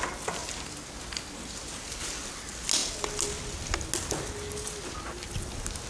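Hushed room with a few faint sharp clicks and taps between about two and a half and four seconds in, and a faint brief hum, as Bibles are handled and pages turned.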